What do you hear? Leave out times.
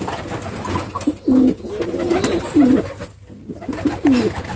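Domestic pigeons of the Turkish dolapçı tumbler breed cooing again and again in a small loft. A few brief louder noise bursts break in among the coos.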